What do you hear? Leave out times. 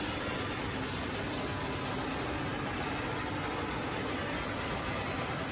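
Woodmaster four-axis, 16-spindle CNC router milling wooden chair legs: a steady, even noise with a faint whine.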